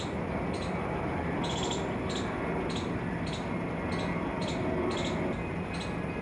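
Steady outdoor background noise, with a short high chirp repeating about twice a second.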